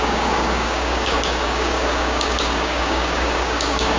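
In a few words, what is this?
computer mouse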